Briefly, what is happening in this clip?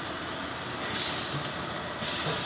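Steady running noise of an automatic transformer corrugated-fin folding and welding machine.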